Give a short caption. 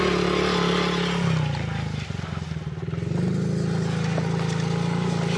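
Dirt bike engine running hard across a rough field, heard close from a camera mounted on the bike, with wind on the microphone.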